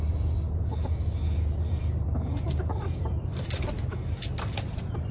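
Backyard hens clucking softly in a nest box, with a few scratchy clicks near the end as they shift on the straw and the plastic crate, over a steady low hum.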